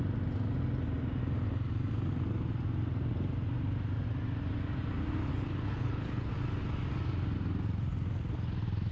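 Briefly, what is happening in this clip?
ATV engine running steadily, heard from the quad that carries the camera, with other quads' engines close by.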